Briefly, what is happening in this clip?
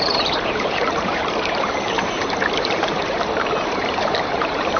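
Small cascading waterfall spilling over rock ledges into a pool: a steady rush and splash of running water.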